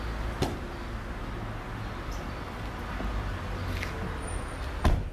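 Steady rushing noise with a low rumble, broken by a sharp knock about half a second in and a louder thump a little after four and a half seconds in.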